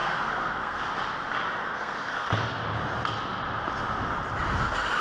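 A loud, steady rushing hiss with a few faint knocks in it, which cuts off suddenly at the end.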